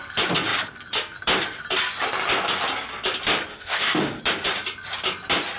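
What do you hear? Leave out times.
Improvised scrap-metal noise jam: several people beating metal junk and glass with hammers and rods, a loud, dense, irregular clatter of metal clanks, thunks and breaking glass.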